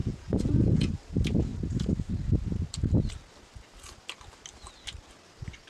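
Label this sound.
chewing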